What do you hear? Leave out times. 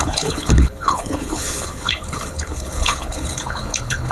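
Wet, crunchy chewing and mouth sounds of someone eating juicy fresh fruit pieces, a run of short clicks and smacks.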